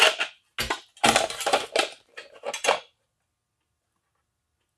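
A 3D-printed plastic taillight housing with the original Mustang lens and cover being handled and turned over, clicking and rattling. The clatter stops about three seconds in.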